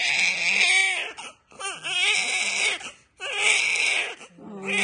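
Newborn baby crying moments after birth: four cries in a row, each about a second long, with short pauses for breath between.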